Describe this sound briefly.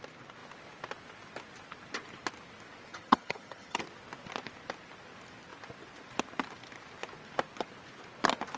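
Irregular, scattered taps of water drops falling onto a taut camp tarp.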